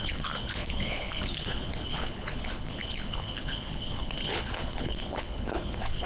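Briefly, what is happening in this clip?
Close-miked chewing and wet mouth clicks of a person eating pav bhaji (spiced vegetable mash with a soft bread roll) by hand, with many small sharp clicks scattered throughout.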